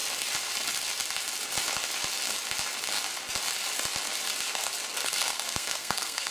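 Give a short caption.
Manual stick-welding arc: a coated electrode burning against steel plate in a steady crackling hiss with frequent sharp pops, as a vertical weld bead is laid.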